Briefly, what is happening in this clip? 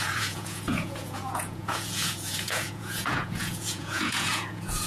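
Pizza dough being stretched by hand and rolled out with a wooden rolling pin on a silicone pastry mat.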